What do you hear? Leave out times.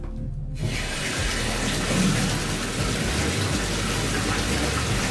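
Bathtub tap running hard, water pouring into the tub in a steady rush.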